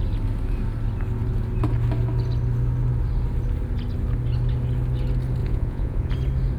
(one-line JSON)
{"title": "真愛碼頭, Kaohsiung City - walking In the dock", "date": "2014-05-14 05:51:00", "description": "In the dock, Birds singing", "latitude": "22.62", "longitude": "120.29", "timezone": "Asia/Taipei"}